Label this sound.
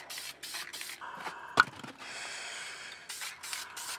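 spray can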